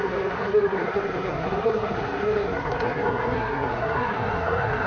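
Fat tires humming loudly on asphalt, mixed with wind rushing over the microphone, as the e-bike coasts downhill at nearly 30 mph. The hum is steady and edges up in pitch near the end as speed builds.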